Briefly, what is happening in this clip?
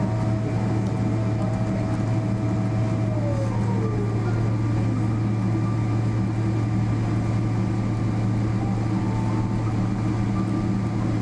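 Steady cabin noise of a Boeing 777-300ER taxiing, a low hum from its GE90-115B engines and airframe.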